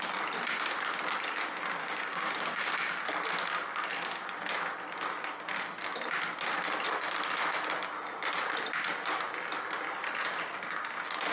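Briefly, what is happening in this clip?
Marble machine running, with marbles rolling and clacking along its mini golf tracks and lift in an unbroken patter of small clicks and knocks.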